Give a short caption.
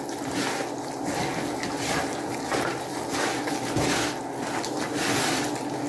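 Gloved hand kneading melted butter and milk into flour in a plastic bowl: quiet, irregular squishing and rustling of the wet dough.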